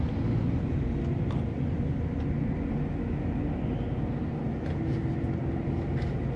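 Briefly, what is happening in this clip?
Inside a Scania K410IB double-decker coach moving slowly.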